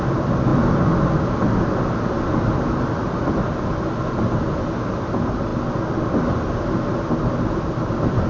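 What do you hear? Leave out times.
A car driving steadily on a concrete highway, heard from inside the cabin through a dash cam's built-in microphone: an even, low rumble of tyre and engine noise.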